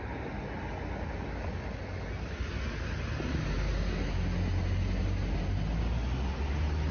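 Road traffic rumble from a street, with a car growing louder about halfway through.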